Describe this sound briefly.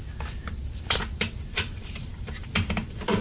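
Light clicks and taps of small metal parts being handled as the brass main jet is fitted back into a Briggs & Stratton mower carburetor.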